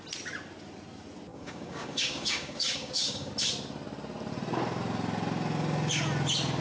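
A quick series of short, sharp, high-pitched animal calls, about six in a row, then two more near the end. From about two-thirds of the way in, a low, steady engine hum rises underneath.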